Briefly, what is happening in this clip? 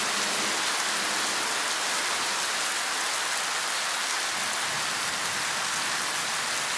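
Heavy tropical rain falling steadily and loudly.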